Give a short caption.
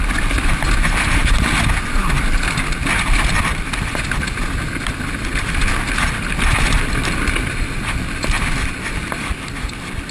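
Specialized SX Trail full-suspension mountain bike descending a dry, rocky dirt singletrack: tyres rolling over dirt and stones.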